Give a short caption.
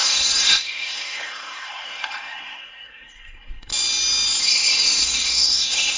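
Bosch sliding miter saw spinning up and cutting through aluminum angle with a loud, high-pitched whine.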